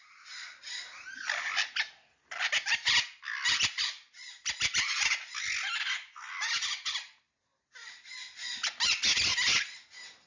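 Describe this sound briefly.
White-fronted Amazon parrot squawking: a run of harsh, raspy calls, one after another.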